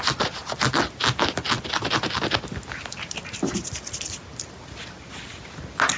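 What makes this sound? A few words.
kitten paws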